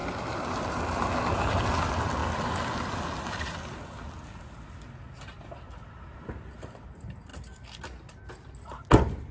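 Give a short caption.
A car driving in and slowing to a stop.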